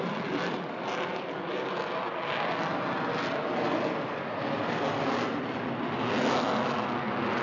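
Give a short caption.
Sukhoi Su-35 fighter's twin Saturn AL-41F1S turbofan engines at high power as the jet climbs steeply just after takeoff.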